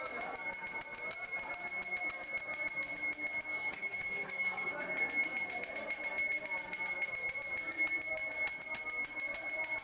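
Temple puja bell rung rapidly and without pause during the aarti, giving a steady, high, shimmering ring, with faint voices underneath.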